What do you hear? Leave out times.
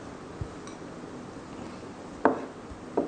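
A few short knocks and clinks of tableware as the dishes and a steel plate are handled on a table.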